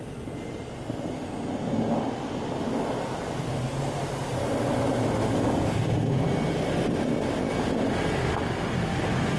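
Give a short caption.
Toyota Prius driving through deep snow past close by.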